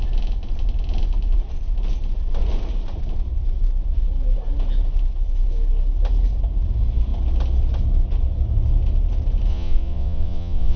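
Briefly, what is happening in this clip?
Volvo B9TL double-decker bus under way: the steady low rumble of its six-cylinder diesel and drivetrain, its note shifting a few times, with scattered knocks and rattles.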